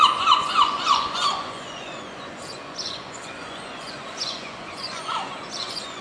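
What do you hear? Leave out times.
Yellow-legged gulls calling.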